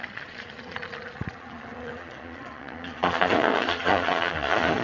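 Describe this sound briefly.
JCB 205 tracked excavator's diesel engine running steadily.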